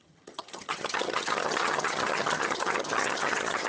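Audience applauding: dense hand clapping that starts about half a second in, swells within a second and holds steady.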